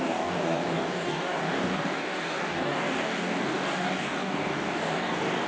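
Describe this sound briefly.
A pack of 125cc micro sprint cars racing, many small engines running together at high revs, their pitch rising and falling as cars go by.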